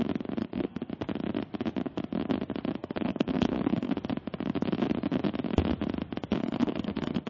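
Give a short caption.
Aerial fireworks display: shells bursting in rapid succession, a dense run of overlapping bangs and crackles.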